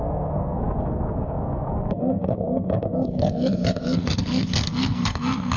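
Modified C7 Corvette Grand Sport's V8 exhaust. A steady low driving rumble, then about two seconds in a harsher, rapidly pulsing exhaust note with crackling as the car pulls away close by.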